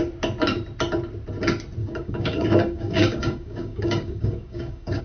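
A printer-bracket clamp being worked by hand on a metal stand pole, its threaded metal piece screwed in: a run of small, irregular mechanical clicks and rattles, a few a second.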